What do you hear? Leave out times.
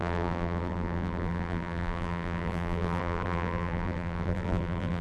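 Tram running along its rails, heard from inside the car: a steady low rumble with scattered clicks.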